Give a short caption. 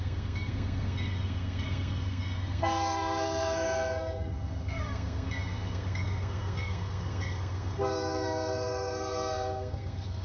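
BNSF diesel freight locomotive sounding its multi-note air horn in the grade-crossing pattern, long, long, short, long, over the steady low rumble of its engine.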